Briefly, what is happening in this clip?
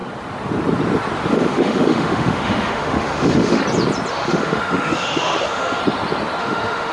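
Road traffic on a highway bridge.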